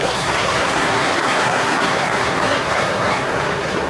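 Audience applauding, fading slightly near the end.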